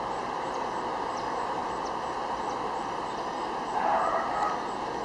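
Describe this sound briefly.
Steady outdoor background noise with faint, short high chirps scattered through it.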